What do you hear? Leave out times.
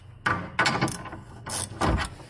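Metal clicks, clunks and ratcheting from a threaded bushing press-out tool being worked by hand to pull an aluminium-and-rubber lower control arm inner bushing from a BMW E90's rear subframe.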